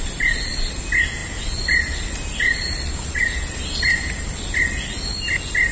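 Insects droning steadily at a high pitch, with a bird's short call repeated about three times every two seconds over it.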